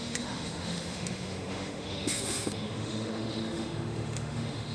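Spinning reel being cranked under load against a hooked fish, its gears and mechanism clicking, with a short loud hiss about two seconds in.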